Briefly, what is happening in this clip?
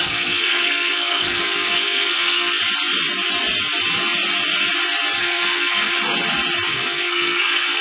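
A machine running steadily: a constant high hiss over a steady hum, with irregular low knocks.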